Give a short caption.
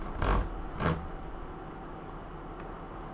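Typing on a computer keyboard.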